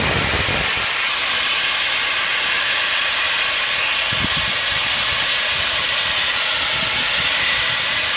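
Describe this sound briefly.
Steam hissing from NSWGR 36 class steam locomotive 3642, a 1926 Clyde Engineering engine, as it edges slowly in reverse.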